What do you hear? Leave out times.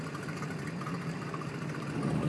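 Motorboat engine running at idle as the boat moves slowly through the water.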